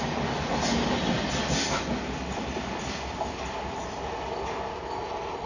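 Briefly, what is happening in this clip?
Express train's passenger coaches rolling past, steel wheels clicking over the rail joints with a steady rumble. The sound fades as the last coach goes by and the train draws away.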